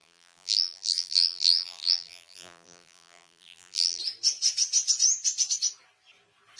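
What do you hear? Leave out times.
Male brown-throated sunbird singing.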